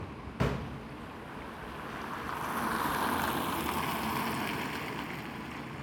Soundscapes > Urban
voice 14-11-2025 10 car
vehicle, Car, CarInTampere